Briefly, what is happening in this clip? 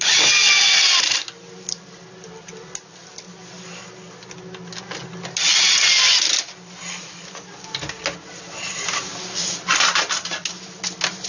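Plastic housing of an HP inkjet all-in-one printer being handled and pried at by hand: many short clicks and knocks.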